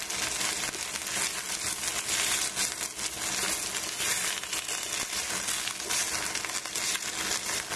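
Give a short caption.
Chicken wings sizzling in oil in a stainless steel frying pan: a steady, dense crackle of spitting fat.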